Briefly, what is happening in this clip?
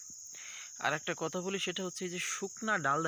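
A steady, high-pitched drone of insects, crickets or cicadas, chirring throughout.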